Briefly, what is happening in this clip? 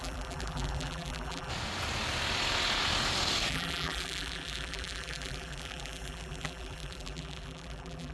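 Bus passing on a city street.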